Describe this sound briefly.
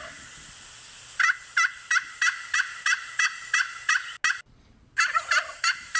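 Turkeys gobbling.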